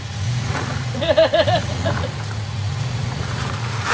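Toyota FJ Cruiser's 4.0-litre V6 running at a low steady idle as the truck crawls over rocks, a constant low hum. A short voice sounds about a second in, and near the end a brief loud rough rushing noise is the loudest thing.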